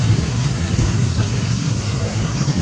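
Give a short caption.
Steady low outdoor rumble with a faint even hiss above it, unbroken and without distinct calls or knocks.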